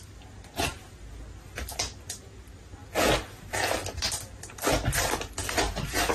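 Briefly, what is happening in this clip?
Slime being mixed.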